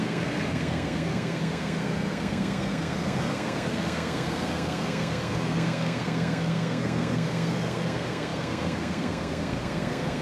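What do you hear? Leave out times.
Structural-drying air movers running together: a steady rush of blown air with a low steady hum.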